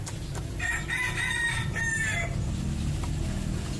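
A rooster crowing once, starting about half a second in and lasting about a second and a half.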